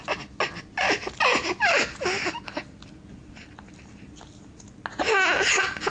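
Baby laughing: breathy giggles about a second in, then a louder, pulsing laugh near the end.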